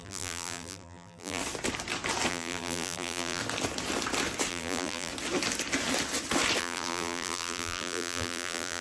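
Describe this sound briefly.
Rustling and crinkling from a backpack and its packaging being handled, with scattered clicks and knocks.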